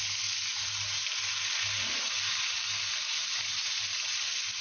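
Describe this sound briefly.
Pieces of spice-rubbed fish frying in hot oil in a glass skillet: a loud, steady sizzle that starts suddenly as the first piece goes into the oil. A wooden spatula knocks lightly against the pan a few times.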